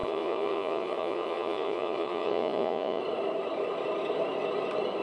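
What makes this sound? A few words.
RC truck sound module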